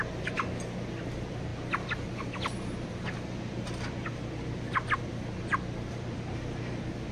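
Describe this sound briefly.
Caged chickens giving short, sharp calls, a dozen or so at irregular intervals, over a steady low hum.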